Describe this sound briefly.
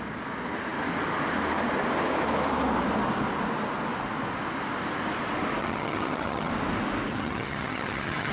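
Road traffic passing by: four vehicles go by one after another, each a rushing noise that swells and fades.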